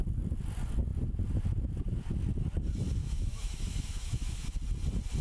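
Wind buffeting the microphone of a bike-mounted onboard camera while riding at speed, a loud, unsteady low rumble. About two and a half seconds in, a brighter hiss of rushing air joins it.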